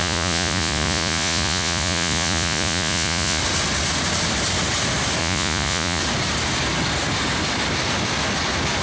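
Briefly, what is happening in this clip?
Freight train of autorack cars, with tank cars behind, rolling past: a loud, steady rush and rumble of steel wheels on the rails.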